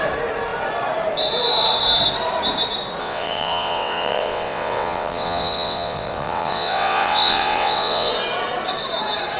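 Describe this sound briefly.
Echoing hall ambience of a wrestling tournament with many mats: overlapping voices of coaches and spectators, thuds on the mats, and several short high-pitched tones.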